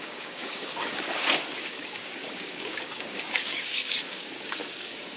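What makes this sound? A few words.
water splashing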